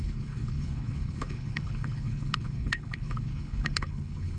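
An engine running steadily at a low pitch, with scattered sharp ticks and taps over it.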